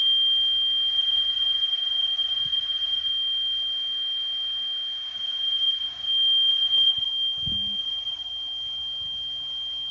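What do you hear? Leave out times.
A steady sine-wave test tone of about 3 kHz, played through a discrete LM741-style op-amp headphone amplifier under test, over a low mains hum.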